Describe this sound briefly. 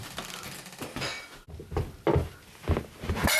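A cowbell clanking and rattling in irregular bursts among scattered knocks.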